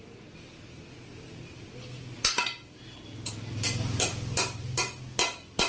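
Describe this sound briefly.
A hammer striking metal in an even rhythm.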